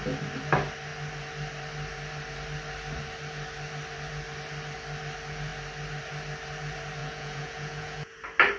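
Steady electrical hum with a low pulsing undertone that cuts off suddenly about eight seconds in. Two sharp knocks come near the start and two more near the end as the jetpack and its cables are handled.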